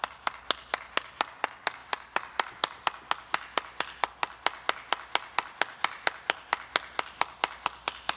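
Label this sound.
hand clapping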